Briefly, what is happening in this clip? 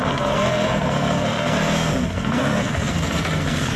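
Trophy truck race engines passing at speed: a loud engine note falls in pitch as one truck goes by and fades away.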